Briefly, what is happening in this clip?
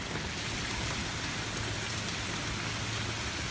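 Hard rain falling steadily in a thunderstorm, a continuous hiss.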